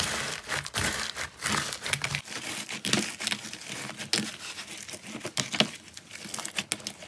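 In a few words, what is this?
slime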